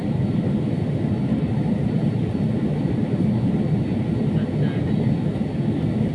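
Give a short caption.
Steady low rumble of an airliner's cabin in flight: engine and airflow noise heard from inside the fuselage, unchanging in level.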